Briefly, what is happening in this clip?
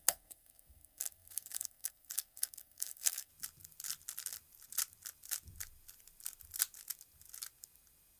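A 3x3 speedcube being turned very fast.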